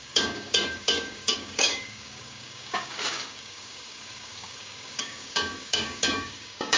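Steel ladle stirring chicken curry in an aluminium pot, clinking and scraping against the metal sides in short runs of ringing strikes: about five in quick succession, two more around three seconds in, then another run near the end. Beneath the strikes the curry bubbles steadily at the boil.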